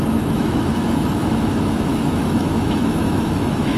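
Steady background noise, a low hum with hiss, even throughout with no distinct events.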